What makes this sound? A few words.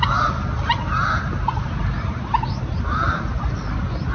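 bird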